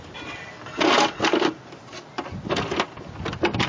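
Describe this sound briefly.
Scattered clicks, clinks and knocks of small metal parts and tools being handled during reassembly of the air intake.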